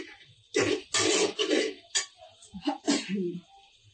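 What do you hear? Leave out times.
A person coughing.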